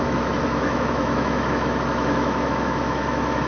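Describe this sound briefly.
Heavy diesel semi-truck engine idling steadily.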